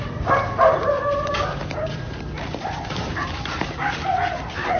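Young Belgian Malinois vocalising: a drawn-out whining call about half a second in, then a string of short barks and yips.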